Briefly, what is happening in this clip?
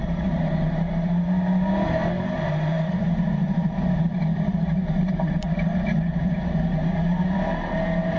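LS3 V8 in a 1987 Chevrolet Camaro Z28 race car running hard at racing speed, heard from inside the cabin.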